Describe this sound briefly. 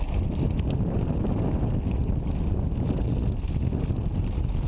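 Wind buffeting the camera microphone in a steady low rumble as a mountain bike descends, with faint clicks and rattles of the tyres over loose gravel.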